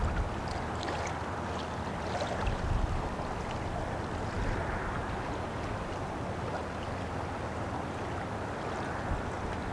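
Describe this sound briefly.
Steady rushing and lapping of river water.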